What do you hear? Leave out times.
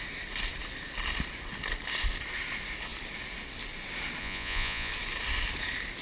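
Rustling footsteps of someone pushing through dense, dry brush and leaf litter, with a few sharp clicks along the way.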